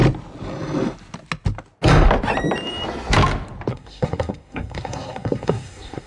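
Wooden lattice doors pushed open with a loud thud about two seconds in, followed by a string of knocks and footsteps on the floor.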